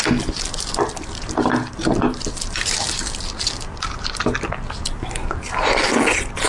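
Close-miked wet mouth sounds of eating spicy beef bone marrow: a run of short smacks and clicks, then a longer loud slurp about five and a half seconds in as marrow is sucked from the bone.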